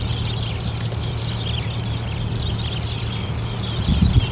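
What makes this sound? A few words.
bushlark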